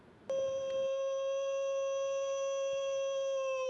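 A man's long ceremonial call through a microphone. It is one held, steady-pitched note that starts suddenly and begins to slide down in pitch near the end.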